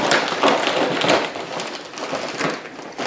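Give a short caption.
Puppies rustling and crinkling an empty kibble sack as they pull and nose at it.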